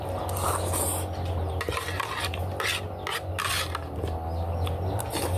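Spoon clinking and scraping against a plastic plate while eating, in quick irregular clicks, over a steady low hum.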